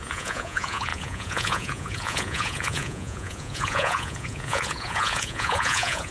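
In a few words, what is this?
water splashing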